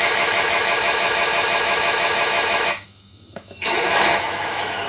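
Simulated engine start sequence from a 1/14 scale RC hydraulic excavator's sound module, played through the model's own speaker. A steady mechanical engine sound cuts off suddenly about three seconds in. After a short near-silent gap with a click, the engine sound comes back slightly quieter and keeps running.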